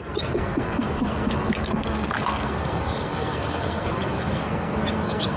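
Small birds chirping, many short high calls over a steady background hiss.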